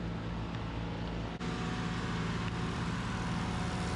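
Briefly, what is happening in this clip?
Small engines of riding garden tractors running, the engine note dipping and rising as they are throttled and driven around.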